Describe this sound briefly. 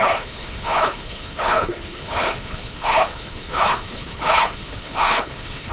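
A large latex balloon being inflated.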